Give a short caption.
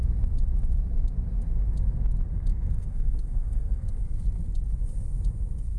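Car driving on a snow-packed road, heard from inside the cabin: a steady low rumble of engine and tyres.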